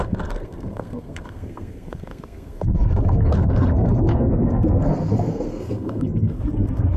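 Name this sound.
scuba bubbles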